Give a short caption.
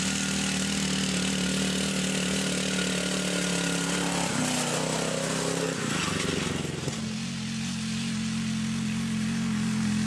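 Ride-on lawn mower engines running hard as the mowers race uphill.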